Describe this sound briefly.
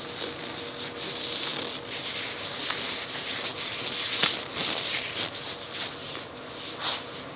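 Thin disposable gloves being pulled onto the hands: faint rubbing and rustling of the glove material, with a few light clicks and snaps as the cuffs are tugged.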